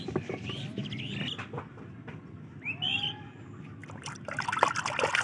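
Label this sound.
pouring water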